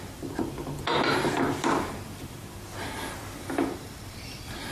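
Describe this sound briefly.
A handful of short knocks and clicks, unevenly spaced, as the steel shank of a Tschorn 3D probe is handled and seated into a tool holder.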